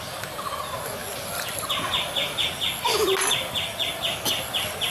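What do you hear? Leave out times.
Plastic ladle clinking against glass tumblers and the aluminium pot as thick kheer is spooned into glasses, a few sharp clinks apart.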